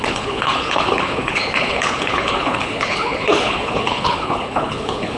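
Badminton rally: rackets striking the shuttlecock and players' shoes on the court, a run of sharp taps with the loudest hit about three seconds in, over a low arena background.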